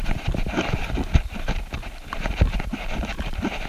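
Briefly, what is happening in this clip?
A trail runner's footsteps thudding quickly and irregularly on a forest dirt trail, over a low rumble from a handheld camera on the move.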